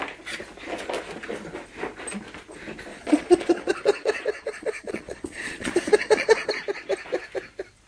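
West Highland white terrier puppy panting fast and evenly, about five breaths a second, winded from rough play. The panting starts about two and a half seconds in and stops shortly before the end.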